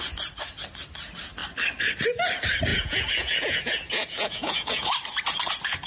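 Several people laughing and snickering, with rapid bursts of laughter that get louder about one and a half seconds in.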